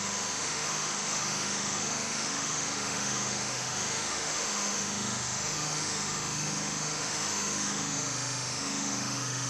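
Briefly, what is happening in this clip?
Propane-powered floor burnisher's small engine running steadily as its pad spins over a tile floor, a constant hum with a high hiss on top.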